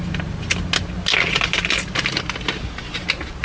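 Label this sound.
plastic bag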